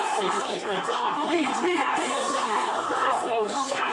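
Many people talking at once: overlapping chatter of a congregation, with no single voice standing out.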